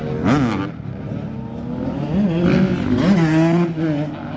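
Several supermoto motorcycle engines revving hard, the pitch climbing and dropping in repeated throttle bursts as the riders hold wheelies; one engine is held at high revs for about a second before cutting back, a little after four seconds in.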